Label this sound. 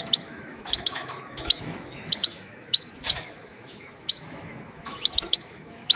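goldfinch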